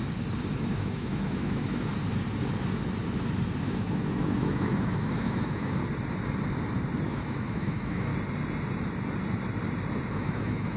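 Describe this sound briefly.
Bell 407 helicopter's turboshaft engine running on the ground while it is hot-refuelled: a steady high turbine whine over a constant rush of engine and rotor noise.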